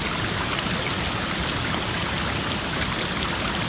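Running water of a stream: a steady, even rush with no breaks.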